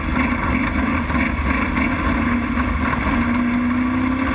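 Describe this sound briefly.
Prerunner race truck engine running loud over a dirt track.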